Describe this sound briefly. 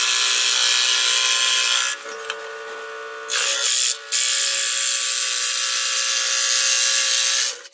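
Scattered knocks of wooden pieces being handled and set down.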